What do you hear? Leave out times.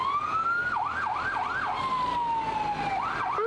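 Fire truck siren wailing up to a high pitch, swooping quickly up and down several times.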